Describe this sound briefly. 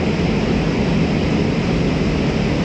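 Steady, loud drone of a boat under way: engine noise mixed with a broad rush of wind and water, unchanging throughout.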